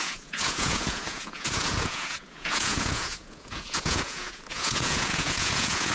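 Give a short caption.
Footsteps of a person walking through forest undergrowth, with twigs and brush crackling underfoot and against the clothing, dropping away briefly a few times.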